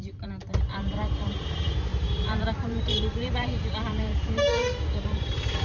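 Car interior with a steady low engine and road rumble that starts suddenly about a second in. Voices are heard over it, and a vehicle horn sounds near the end.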